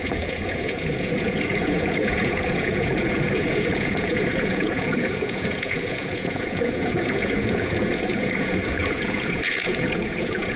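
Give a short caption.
Underwater ambience through a GoPro's waterproof housing during a scuba dive: a steady, muffled low rush of water.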